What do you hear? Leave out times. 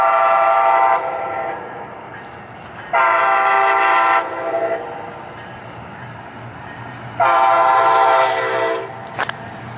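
Passenger train's locomotive horn sounding about six blasts of a multi-note chord as it approaches. The last blast drops in pitch as the locomotive goes by. It gives way to the steady rumble of the passenger cars' wheels rolling past on the rails.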